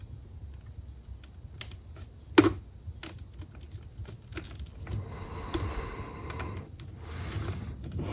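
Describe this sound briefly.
Irregular small clicks and taps of flush-cut nippers and pliers working at a stuck, damaged plastic part on an RC truck's axle. The part is not coming free.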